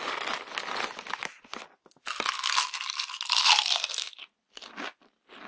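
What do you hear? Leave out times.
A person eating crunchy potato chips: loud, dense crunching as a mouthful is bitten.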